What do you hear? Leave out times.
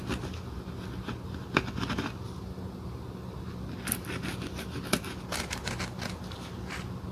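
A thin metal tool scratching and ticking against the cracked cork heel of a Birkenstock footbed as it is worked into the gap under the liner, in small irregular strokes. A low steady hum runs underneath.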